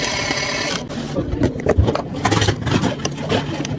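A small motor whirs steadily for about a second and stops. Then comes a busy run of clicks and knocks as plastic cups and containers are handled and frozen fruit clatters in a plastic cup.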